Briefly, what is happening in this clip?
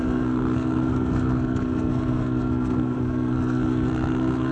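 Suzuki Gixxer 150's single-cylinder engine under acceleration, its pitch climbing as road speed builds.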